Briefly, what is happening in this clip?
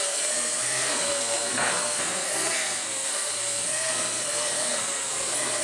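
Blade Nano CP X micro RC helicopter in flight: its electric motors and spinning rotors give a steady high whine whose pitch wobbles slightly as the throttle and pitch are worked.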